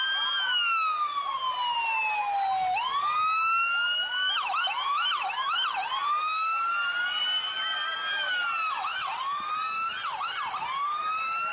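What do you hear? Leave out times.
Emergency-vehicle sirens wailing.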